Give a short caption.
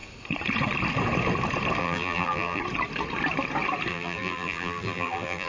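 Scuba diver breathing through a regulator underwater.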